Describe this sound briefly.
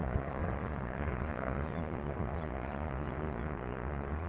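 Steady engine drone over an even rushing noise.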